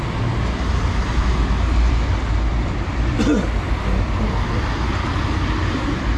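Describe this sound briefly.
Road traffic: cars passing on a city street, a steady low rumble.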